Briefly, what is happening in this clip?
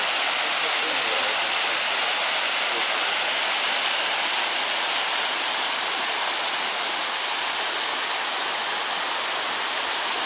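Bigăr waterfall: water falling in many thin streams over a moss-covered rock ledge and splashing into the pool below, a steady even hiss.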